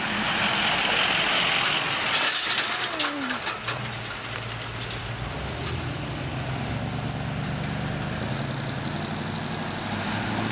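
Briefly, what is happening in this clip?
Engines and exhausts of a procession of Ford Mustangs and a Ford GT passing one after another at low speed. The engine note swells and fades as each car goes by, rising and falling in pitch as they pull away.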